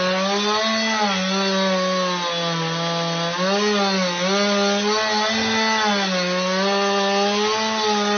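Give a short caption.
Gas chainsaw at full throttle cutting through a bundle of sawmill slabs on a dull chain. Its pitch sags and recovers again and again as the chain bites and bogs in the wood.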